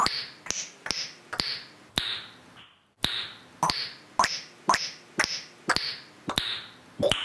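A short chopped sound repeated about twice a second, with one brief gap about two and a half seconds in: each repeat is a sharp click followed by a short fading hiss, like a clipped 's' sound looped in a stutter edit of the spoken word 'nice'.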